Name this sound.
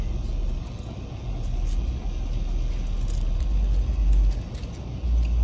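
wind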